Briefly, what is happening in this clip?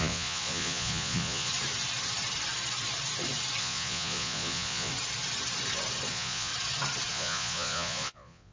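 Tap water running steadily into a sink.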